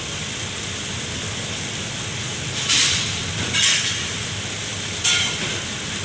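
A truck engine idles with a steady low rumble, while steel rebars being handled on the truck bed clank sharply four times in the middle and latter part.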